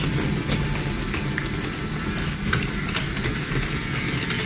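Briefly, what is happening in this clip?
Battery-powered Brio toy trains running on wooden track: a steady whirring of small electric motors with the rumble of wheels, and a few scattered light clicks.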